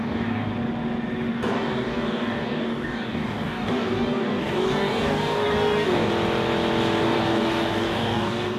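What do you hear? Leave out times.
Lawn mower engine.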